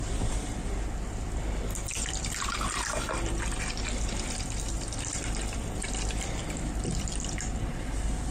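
Carrot, ginger and peach juice being poured into a glass, splashing and trickling: busiest about two to three seconds in, then scattered smaller splashes until about seven and a half seconds in.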